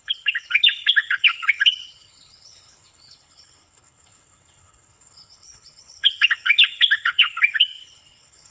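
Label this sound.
bulbul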